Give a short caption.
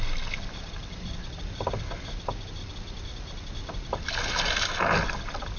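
Handling noise in a kayak while an angler fights a fish.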